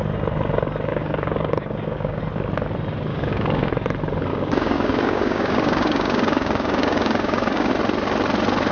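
A large military helicopter flying low overhead, its rotor and engines running steadily. It gets a little louder from about halfway through.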